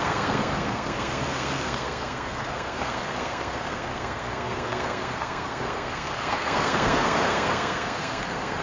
Sound of the waves
Zoom H2n MS+H6 XY